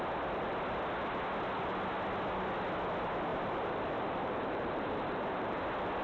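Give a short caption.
Radio-controlled L-4 Cub model airplane in flight, heard from a camera on its wing.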